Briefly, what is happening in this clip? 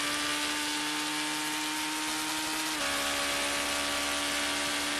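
Lola-Judd LMP2 prototype's V8 race engine heard from inside the cockpit at racing speed.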